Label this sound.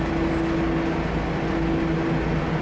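hum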